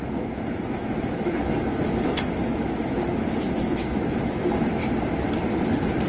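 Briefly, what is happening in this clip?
Thunderstorm with long, continuous rolling thunder.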